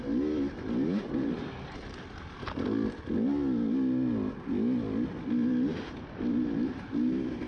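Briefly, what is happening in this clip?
Husqvarna TE 300 two-stroke enduro motorcycle being ridden hard, its engine revving up and falling off over and over as the throttle is opened and closed.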